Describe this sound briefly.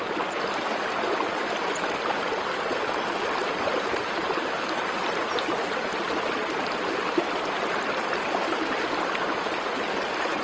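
Steady rushing of a flowing stream.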